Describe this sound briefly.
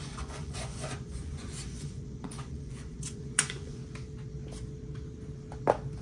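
Paper bag and wrappers rustling as takeout food is unpacked by hand, with a few sharp taps as containers are set down on a marble table.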